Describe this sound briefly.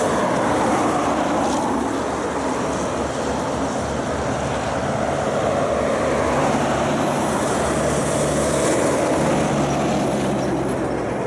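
Heavy trucks driving along a highway: diesel engines running with tyre roar. The sound is steady throughout, and the engine note shifts in pitch now and then.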